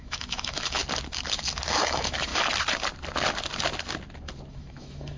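Foil wrapper of a Bowman Chrome baseball card pack crinkling and tearing in the hands as the pack is opened and the cards handled: a dense run of crackles that thins out about four seconds in.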